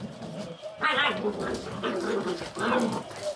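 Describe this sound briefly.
A mother dog and her puppies at rough play, giving short barks and yips on and off.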